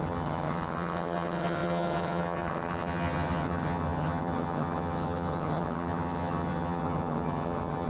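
Street traffic: a car passes, loudest about one and a half seconds in and then fading, over a steady low rumble of road noise.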